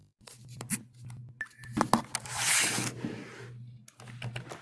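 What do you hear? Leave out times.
Computer mouse clicking a few times.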